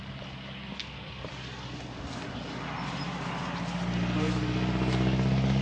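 A motor vehicle's engine drawing near: a steady low hum that grows steadily louder through the second half.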